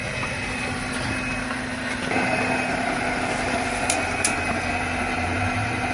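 Briggs & Stratton lawnmower engine running steadily on wood gas fed straight into its carburetor, with an empty fuel tank, a low steady hum. A few light clicks sound in the second half.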